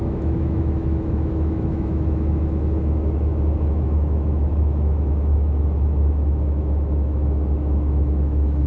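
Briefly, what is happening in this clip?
Steady engine drone and road rumble heard inside a container truck's cab while driving.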